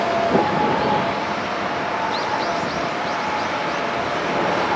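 Steady outdoor background noise, an even hiss and rumble with a faint steady hum in it. A few faint short high chirps come about halfway through.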